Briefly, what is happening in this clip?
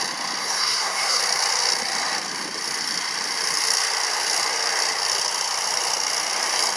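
Steady rushing jet-engine noise from a Delta Airbus A330-200 moving along the runway for takeoff.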